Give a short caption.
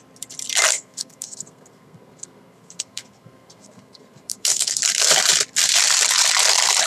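Product packaging being handled and opened by hand.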